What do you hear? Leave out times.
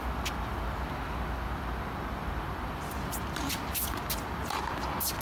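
Tennis ball being struck by rackets and bouncing on a hard court.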